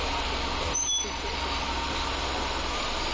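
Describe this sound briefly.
Small car driving slowly over a rough dirt track: the engine runs with a steady low rumble under the noise of tyres on earth and stones.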